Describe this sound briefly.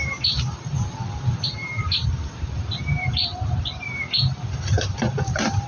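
A bird calling over and over.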